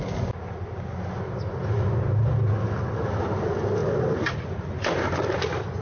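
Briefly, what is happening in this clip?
Skateboard wheels rolling on asphalt throughout, with sharp clacks of the board striking the pavement several times, mostly in quick pairs.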